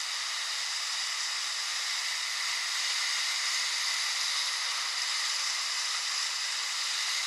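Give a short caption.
Whitewater rapids rushing and churning around an inflatable raft: a steady, even hiss of fast water.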